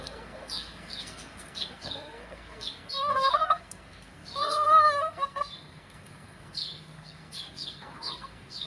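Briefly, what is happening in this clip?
Chickens feeding.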